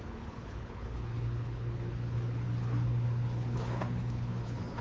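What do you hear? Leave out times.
Dogs barking in play.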